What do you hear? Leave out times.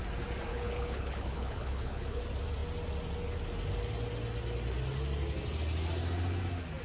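Street traffic beside buses at a stop: engines running with a steady whine.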